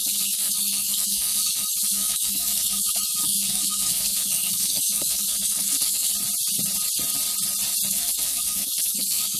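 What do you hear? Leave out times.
Tabletop stone wet grinder running: the stone roller turns in the spinning drum, grinding soaked rice and musumusukkai leaves into dosa batter. A steady hiss over a constant low motor hum.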